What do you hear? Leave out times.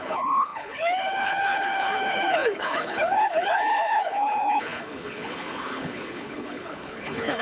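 Crowd of people chattering and talking over one another.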